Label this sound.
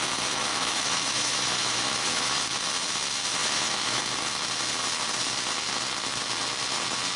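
welder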